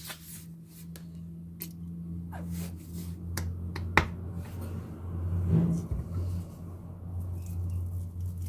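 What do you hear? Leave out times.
Plastic dish-soap bottle being handled and squeezed: a scattering of sharp clicks and light taps.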